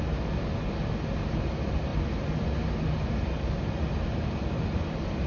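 Steady low rumble of a four-wheel-drive vehicle driving on a snow-packed road, heard from inside the cabin: engine and tyre noise.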